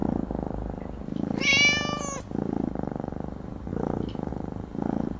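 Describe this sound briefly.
A domestic cat purring steadily.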